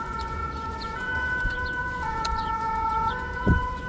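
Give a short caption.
Two-tone emergency-vehicle siren.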